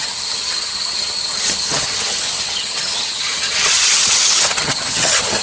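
Steady high trilling of night insects, with the rustle of hammock fabric about three and a half seconds in and a few soft knocks as a man shifts and sits up in his hammock.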